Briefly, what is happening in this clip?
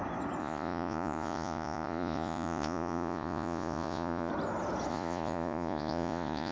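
Outdoor garden ambience: a steady background rumble, with many small birds chirping in quick short notes throughout.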